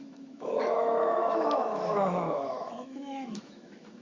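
A toddler's long, drawn-out vocal sound lasting about two seconds, made with effort as she lifts a heavy pack of bottled water.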